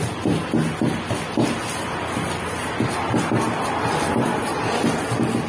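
Fingers working a wet semolina and cocoa mixture in a glass bowl, making soft, irregular knocks as the hand presses the mix against the glass.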